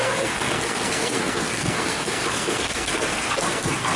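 Rain falling on a corrugated metal roof: a steady hiss with many small scattered ticks of drops.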